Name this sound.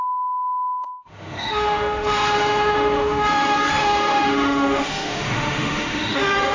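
train horn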